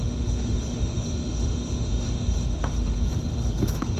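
Crickets chirping steadily at night, with a few sharp knocks from a tennis rally, a ball struck and bouncing; the loudest knock comes near the end.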